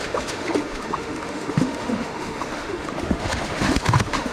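Shallow stream running over a gravel bed, with splashing from a hooked trout thrashing at the surface as it is played in, heaviest near the end.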